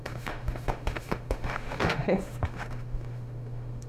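A deck of tarot cards being shuffled by hand, the cards slapping together in a quick, irregular run of sharp ticks.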